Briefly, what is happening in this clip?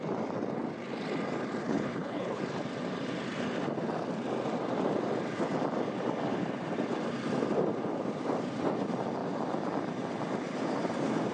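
Union Pacific freight train's diesel locomotives approaching.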